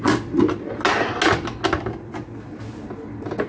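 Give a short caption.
Kenwood Chef Titanium stand mixer running as its dough hook kneads pizza dough.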